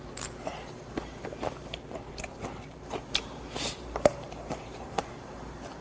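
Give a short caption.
A man chewing and eating, with scattered small clicks of chopsticks and dishes.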